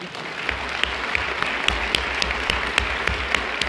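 Audience applauding, with one person's sharper claps standing out at about four a second through most of it.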